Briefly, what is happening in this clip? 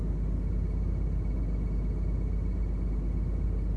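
Steady low rumble of a tanker under way, with a faint steady high whine above it.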